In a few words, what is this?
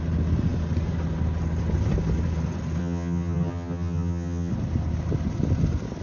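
combine harvester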